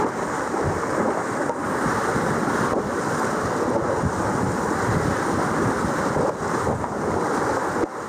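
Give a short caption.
Sea water lapping and splashing.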